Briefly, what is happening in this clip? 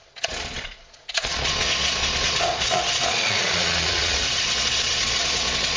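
Stihl MS461 two-stroke chainsaw engine pull-started, already warm: a few quick pulls on the starter rope.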